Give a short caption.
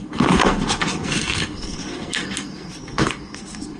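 Paper rustling and crinkling as folded paper instruction leaflets are unfolded and a small printed booklet's pages are leafed through by hand.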